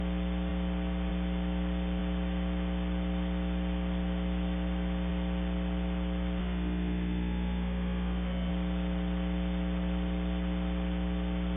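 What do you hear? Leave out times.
Steady electrical mains hum, a constant buzzing drone with several overtones, over an even background hiss; it does not change throughout.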